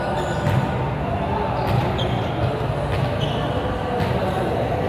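A volleyball thudding on the gym court floor a few times, over a steady hum of hall noise in a large indoor sports hall.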